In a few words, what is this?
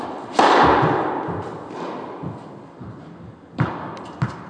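tennis ball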